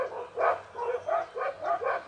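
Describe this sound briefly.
Dogs barking in a rapid, near-continuous stream of short barks throughout.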